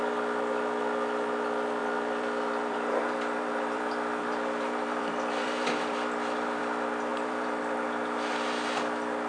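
Aquarium pump running with a steady hum and hiss, a few faint clicks standing out now and then.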